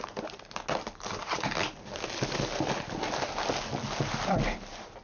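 Plastic shrink-wrap being torn and crumpled off a card-game box: a run of crinkles and crackles, with a dull knock about four and a half seconds in.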